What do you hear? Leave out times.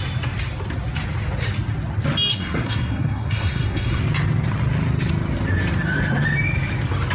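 Busy street ambience: a steady low rumble of traffic.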